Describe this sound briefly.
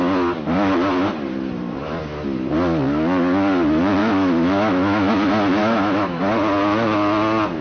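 Motocross bike engine revving hard and falling off as the rider opens and closes the throttle, its pitch sweeping up and down through the gears. Long full-throttle stretches are broken by a few short lifts off the gas, heard on board the bike.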